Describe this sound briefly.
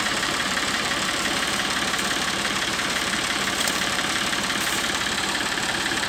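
Diesel engine running steadily at idle.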